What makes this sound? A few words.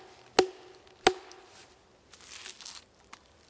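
log splitting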